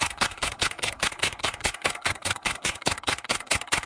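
Suppressed Sig Sauer MPX 9mm rifle, with an 8-inch barrel and a Dead Air suppressor, firing a rapid, steady string of shots, several a second, with no pause.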